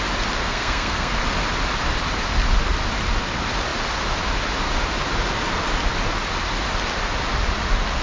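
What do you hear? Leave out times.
Wind buffeting the microphone in uneven gusts, over a steady hiss of surf.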